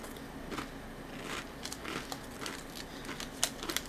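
Scattered short, sharp crackles from a crisp Japanese rice cracker (senbei) being bitten and crunched, mixed with crinkling of its plastic wrapper being handled.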